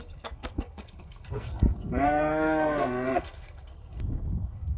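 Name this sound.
cow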